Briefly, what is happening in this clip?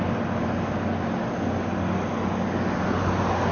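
Heavy trucks' diesel engines working up a hill grade.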